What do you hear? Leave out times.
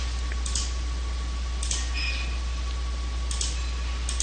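Scattered light clicks of a computer mouse, about a dozen at uneven intervals, over a faint steady electrical hum.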